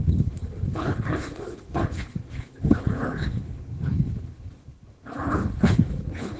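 Small dogs growling in play, a low rumbling that comes and goes, broken by higher yaps about a second in and again around five seconds in.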